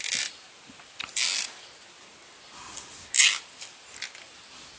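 Plastic cable tie being pulled tight, its teeth zipping through the ratchet lock in three short pulls.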